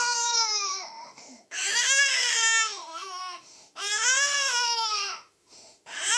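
A five-month-old baby crying: four long wailing cries, each rising then falling in pitch, with short catches of breath between them.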